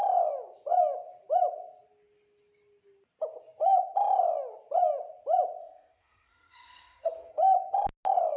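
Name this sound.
dove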